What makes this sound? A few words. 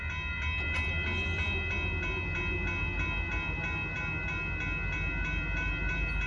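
train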